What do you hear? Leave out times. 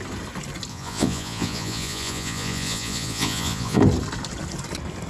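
Engine oil being poured through a pipe into a tractor engine's oil filler neck: a faint steady trickle.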